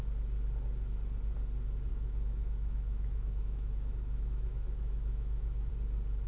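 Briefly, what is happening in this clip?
Steady low rumble of a car driving along a city avenue: engine and road noise.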